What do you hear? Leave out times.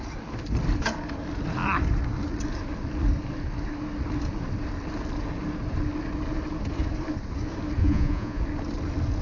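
Mountain-bike ride noise on a dirt road: wind buffeting the action-camera microphone over the rumble and steady hum of knobby tyres rolling on hard-packed ground.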